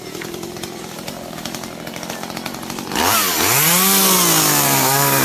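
A small two-stroke engine running. It starts as a steady hum that grows louder, then is revved hard a little under three seconds in: the pitch sweeps up, eases back and holds steady.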